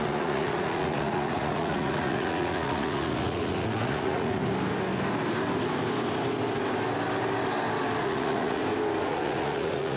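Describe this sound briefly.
IMCA Sport Mod dirt-track race cars running at racing speed, several engines at once, their pitch wavering up and down continuously.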